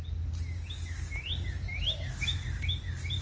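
A small songbird singing faintly, a run of short rising chirps about three a second, over a steady low outdoor background rumble.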